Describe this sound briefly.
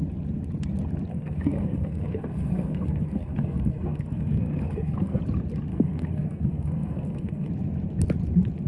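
Muffled underwater noise picked up by a submerged camera: a steady low rumble of moving water with scattered faint clicks and crackles.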